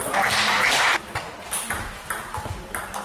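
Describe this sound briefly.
Table tennis rally: the ball clicking off bats and table in quick succession.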